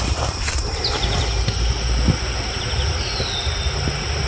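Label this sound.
footsteps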